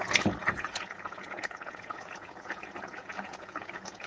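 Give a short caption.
Fish curry gravy simmering and bubbling in a pan, a steady wet bubbling hiss.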